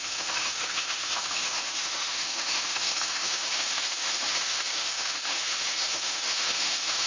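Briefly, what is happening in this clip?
Battered boneless chicken pieces frying in shallow oil, a steady dense crackle and sizzle of bubbling oil.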